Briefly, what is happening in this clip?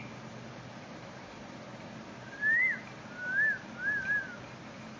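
Rose-ringed parakeet whistling a run of short clear whistles.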